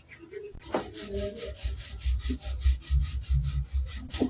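Wooden rolling pin rolled back and forth over flour-dusted stuffed paratha dough on a rolling board: a faint rhythmic rubbing, several strokes a second, with one light knock about a second in.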